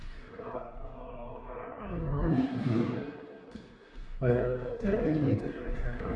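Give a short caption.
Mostly people talking, with a few short clicks.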